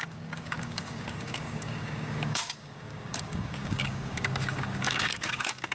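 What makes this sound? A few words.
BB gun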